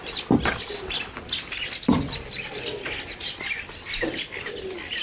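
Small birds chirping in short, scattered calls, with a dove cooing now and then. A sharp knock stands out about two seconds in, with a smaller one about half a second in.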